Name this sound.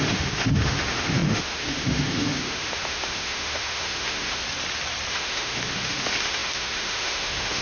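thunder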